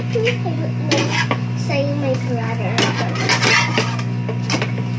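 Metal utensils clinking and scraping: a spoon stirring pancake batter against a plastic mixing bowl, and a spatula working a frying pan, in irregular clicks and scrapes over a steady low hum.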